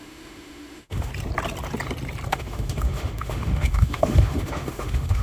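Pigs eating strawberries from a trough, a dense run of wet chomping, smacking and slurping that starts suddenly about half a second in, after a faint steady hum.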